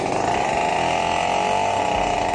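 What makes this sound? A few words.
chainsaw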